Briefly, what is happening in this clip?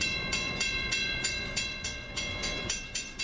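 Railroad grade-crossing bell ringing steadily in rapid, evenly spaced strikes, each leaving a ringing tone, with a low rumble beneath.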